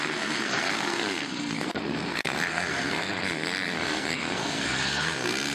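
Motocross race bikes' engines revving up and down repeatedly as they pass close by on the dirt track.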